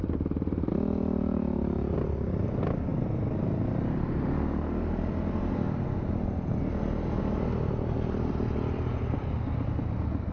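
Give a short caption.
Motorcycle engine running under way, its revs rising and falling.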